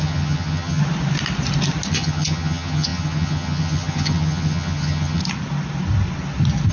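Craft-knife blade carving a bar of dry soap: scattered crisp little clicks and crackles as thin curls are shaved off, over a steady low hum. A couple of dull thumps sound about three-quarters of the way through.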